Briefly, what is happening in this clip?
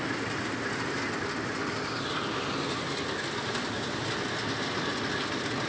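Turmeric grinding machine running with a steady, loud mechanical hum and rattle as dried turmeric fingers are fed into its hopper and ground.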